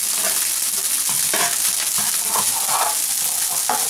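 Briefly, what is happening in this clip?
Egg fried rice sizzling in a hot nonstick frying pan as it is stir-fried, with a steady high hiss broken by many short clicks and scrapes of the utensil and rice against the pan.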